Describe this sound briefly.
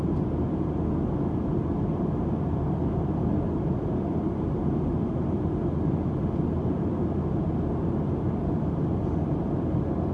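Steady, loud jet engine noise inside the passenger cabin of a Boeing 737-700 with CFM56-7B turbofans. It is a dense, low noise that holds level throughout, with no distinct events.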